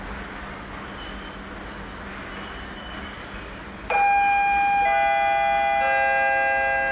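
Station public-address chime: three ringing notes enter about a second apart, each lower than the last, and sound on together. This is the attention signal before a train announcement. Before it there is a steady low rumble.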